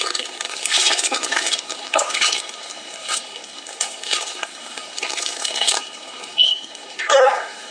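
A long metal ladle stirs and scrapes through thick, simmering wheat-and-lentil haleem porridge in a large metal pot while oily mutton korma is poured in, sloshing unevenly. Two sharp knocks near the end are the loudest sounds.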